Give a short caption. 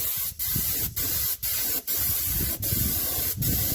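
Compressed-air paint spray gun hissing in long passes, broken by many brief gaps.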